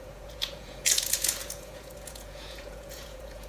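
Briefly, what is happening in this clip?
A bite into a crisp fried spring roll (lumpiang prito): a single click.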